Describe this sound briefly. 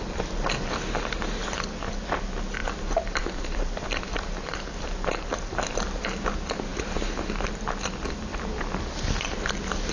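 Close-miked chewing and biting of poutine (fries, cheese curds and gravy), a steady run of wet, irregular mouth clicks and soft crunches.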